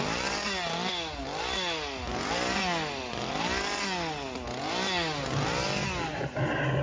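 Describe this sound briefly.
Chainsaw engine revved over and over.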